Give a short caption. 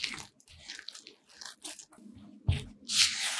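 Spatula stirring flour in a glass mixing bowl: irregular crunching and scraping strokes as the flour is worked into a shaggy dough.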